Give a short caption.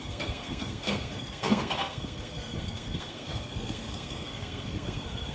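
Steady rumble of kitchen machinery with a thin, high, steady whine. About six sharp metallic clinks or knocks break through it.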